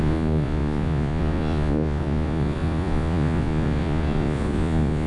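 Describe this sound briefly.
Wind buffeting the microphone on the open deck of the car ferry Ishikari, over the steady low drone of the ship's engines as it gets under way.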